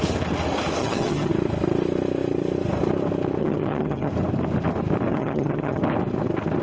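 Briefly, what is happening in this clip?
ATV engine running under way, its pitch rising and falling with the throttle, with rattling from the machine over rough ground.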